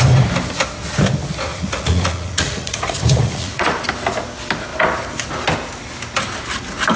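Scattered light clicks and taps of hands working on wiring and plastic parts, with a few low thumps.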